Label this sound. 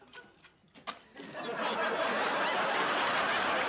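audience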